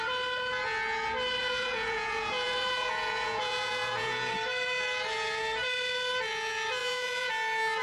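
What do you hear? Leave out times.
Several fire engine two-tone sirens sounding at once, their hi-lo notes overlapping.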